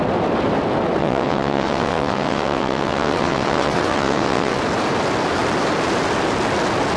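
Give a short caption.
Steady rushing road and wind noise of a car driving along at an even speed.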